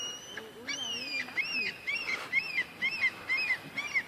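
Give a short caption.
A series of high animal calls.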